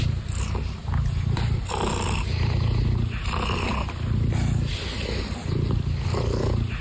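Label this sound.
cat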